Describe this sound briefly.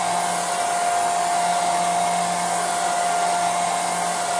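Handheld hair dryer running steadily: a continuous blowing hiss with a steady motor whine, its level wavering slightly as the dryer is moved about.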